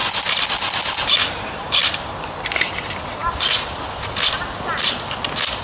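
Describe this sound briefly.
Airsoft electric guns firing.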